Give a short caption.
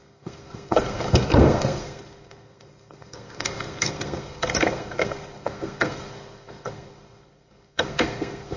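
Stainless-steel sanitary tri-clamp fittings clinking and knocking as a reinforced hose end is fitted onto a pipe joint and the clamp is closed and tightened.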